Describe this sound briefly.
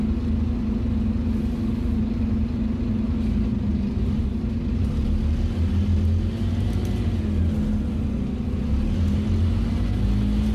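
Scania DC9 diesel engine and ZF Ecomat 5HP500 automatic gearbox of a Scania N230UD OmniCity bus, heard from inside the passenger saloon.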